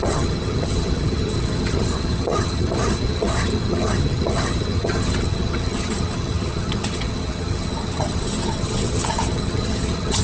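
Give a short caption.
Wooden spatula knocking and scraping against a wok while stirring thick simmering pandan sago.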